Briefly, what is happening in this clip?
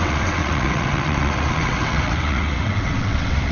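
Cat 3116 inline-six diesel of a 1998 Blue Bird GMC CV200 school bus running as the bus drives by.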